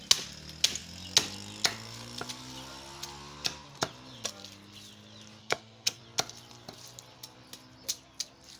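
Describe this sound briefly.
Heavy broad-bladed knife chopping through a whole fish on a wooden chopping block.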